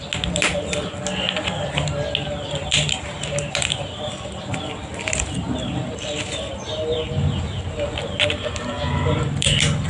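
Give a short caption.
Steel nail nippers cutting and chipping at a thick, overgrown toenail.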